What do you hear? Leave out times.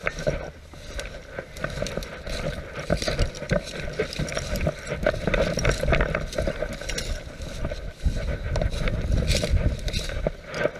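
Footsteps crunching through dry fallen leaves and brush, with twigs snapping and brush scraping against clothing, close to the microphone.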